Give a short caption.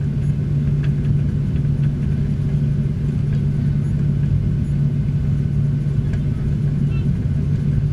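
Cabin noise inside a Boeing 737 as it taxis: the engines and airframe make a steady low hum with a strong drone that holds level throughout.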